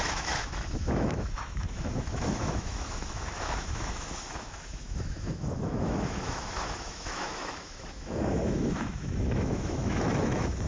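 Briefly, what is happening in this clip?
Wind buffeting the microphone along with the hiss and scrape of skis on groomed snow.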